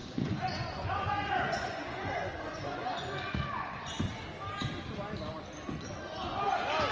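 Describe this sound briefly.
A basketball being dribbled on a hardwood gym floor, with irregular sharp bounces, under the voices of players and spectators.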